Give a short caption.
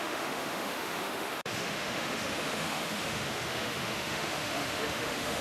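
Steady rushing of a fast, shallow river running over rocks.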